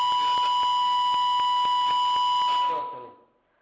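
A loud, steady, whistling tone at a single pitch lasts about three seconds over a man's voice, then cuts off.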